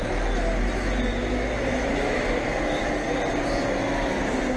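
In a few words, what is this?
tractor engine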